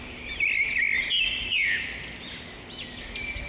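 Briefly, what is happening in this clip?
Songbirds singing.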